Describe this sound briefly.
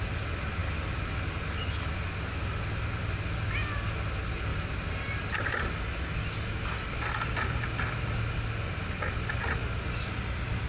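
Steady low background rumble with a few short, sharp clicks.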